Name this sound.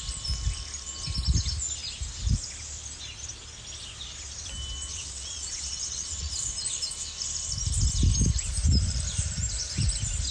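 tuning fork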